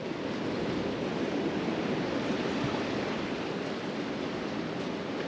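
Ocean surf washing on a sand and cobble beach, a steady rushing noise.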